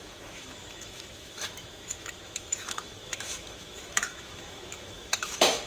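A metal ladle clinking and scraping against a metal cooking pot while giant river prawns are turned over in it: a scattering of light clicks, with one louder knock near the end.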